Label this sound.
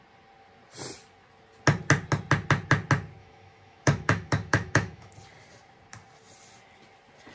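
knocking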